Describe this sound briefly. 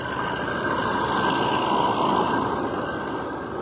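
Regner Konrad G-scale live steam locomotive hauling a short rake of open wagons running past.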